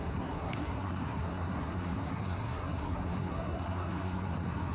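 Steady low rumble of distant road traffic, with a brief faint high chirp under a second in.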